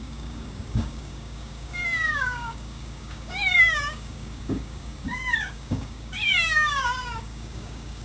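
Domestic cat meowing four times, each call falling in pitch, the second the loudest, with a few short soft knocks in between.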